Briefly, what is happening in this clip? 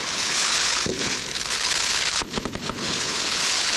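A Showtime FX 25-shot crackling palm tree fireworks cake firing its shots one after another.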